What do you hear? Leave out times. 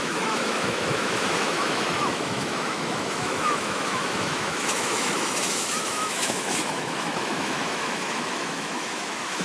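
Small waves breaking and washing up a sandy beach in a steady wash, with wind buffeting the microphone.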